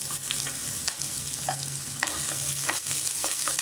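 Hot oil sizzling in a nonstick pan as chopped garlic, green chillies and dals fry, with scattered sharp crackles and pops. A wooden spatula stirs and scrapes the pan near the end, over a steady low hum.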